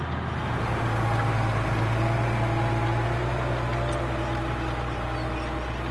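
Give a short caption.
Massey Ferguson 7715 Dyna VT tractor's diesel engine running steadily while working a reversible plough.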